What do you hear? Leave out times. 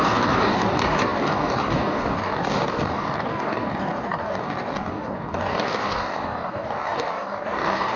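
Motorcycle on the move, heard through a handlebar-mounted action camera: steady wind rush over the microphone with the engine running underneath.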